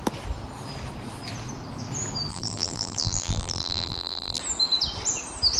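Footsteps on a sandy forest path, with a small songbird singing high, trilling phrases from about two seconds in.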